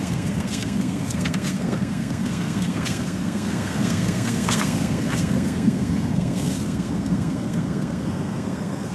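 Steady low rumble of a car driving slowly, heard from inside the cabin, with a few light clicks scattered through it.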